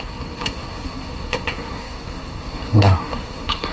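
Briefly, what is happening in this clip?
Scattered light metallic clicks and taps as a tool drives in and tightens the screws of the ignition backplate on a Solex moped engine.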